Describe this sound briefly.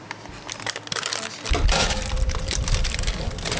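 Metal clatter of a springform cake pan being slid onto a wire oven rack.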